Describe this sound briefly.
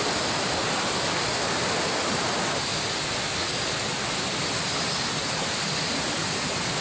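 Waterfall on a mountain stream.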